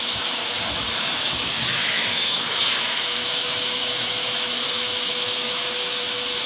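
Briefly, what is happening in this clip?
Wet/dry vacuum cleaner switched on.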